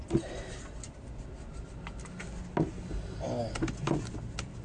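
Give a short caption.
Light clicks and taps of fingers handling small pearl beads on a wooden birdhouse.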